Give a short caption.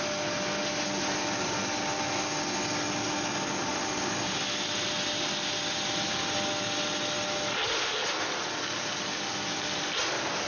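PVC crusher (hammer mill) running steadily as it grinds PVC sheet offcuts, a constant hum and hiss with a few steady tones.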